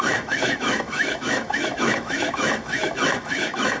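Homemade lung-powered reciprocating air engine running: quick alternating breaths through the mouthpiece drive a sanded styrofoam-ball piston back and forth in a cut-off soda-bottle cylinder. The result is a fast, even rasping rhythm of several strokes a second.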